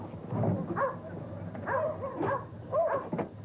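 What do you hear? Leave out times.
A dog barking repeatedly, a run of short, sharp barks.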